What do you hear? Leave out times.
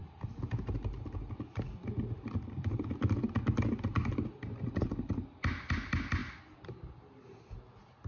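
Lubed Razer Huntsman Mini keyboard with optical switches being typed on in bursts.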